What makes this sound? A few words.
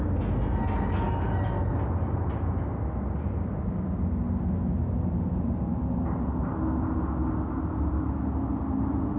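rumble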